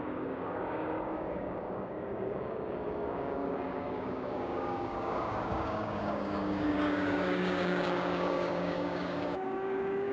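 Racing car engines at high revs from a Mazda MX-5 Miata and an R32 Nissan Skyline GT-R chasing each other on a circuit. Several engine notes rise and fall. The sound swells loudest as the cars pass close, about two-thirds of the way in, and changes abruptly near the end.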